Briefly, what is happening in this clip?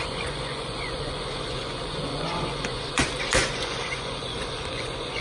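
Handheld heat gun blowing steadily as it softens the plastic rivets that hold a laptop keyboard's metal backing plate.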